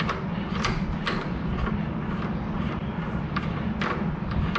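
Light, irregular metallic clicks, about seven, as the threaded rod end of a tractor three-point-hitch top link is spun by hand into its freshly greased tube, over a steady low background hum.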